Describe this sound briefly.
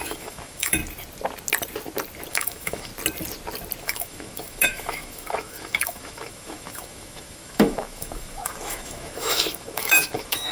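Close-miked chewing of chili-topped fries, with wet mouth sounds. A metal fork clicks and scrapes against the plate now and then.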